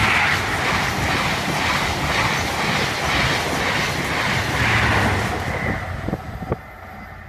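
Express passenger train passing close by at speed, with a rhythmic clatter of wheels over the rail joints. It is loudest at the start and again about four and a half seconds in, then fades quickly about six seconds in, leaving only faint noise.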